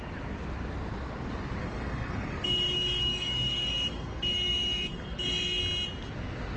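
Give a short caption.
Street traffic running steadily.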